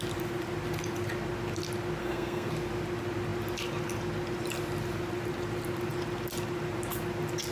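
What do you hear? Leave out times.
A person chewing and sucking baked chicken off the bone with her fingers, with scattered small mouth clicks and smacks. A steady hum runs underneath.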